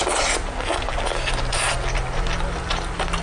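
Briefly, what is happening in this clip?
Close-miked mukbang eating.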